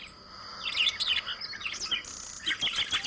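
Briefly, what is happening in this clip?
A flock of caged budgerigars chirping and warbling, with repeated runs of fast chattering trills. A steady high thin tone runs underneath.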